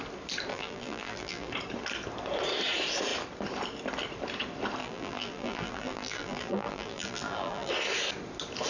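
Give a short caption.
Close-miked eating sounds of a woman chewing tender beef-rib meat and glass noodles from Korean beef-rib soup.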